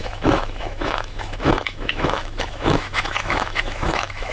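Crunching and chewing of a mouthful of green-coloured crushed ice close to the microphone, in irregular crisp bites about twice a second. Near the end, a metal spoon digs into the ice in a glass container.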